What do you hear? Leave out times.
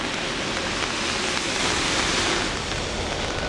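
Boeing 747 freighter's jet engines spooling up to takeoff thrust on a wet runway.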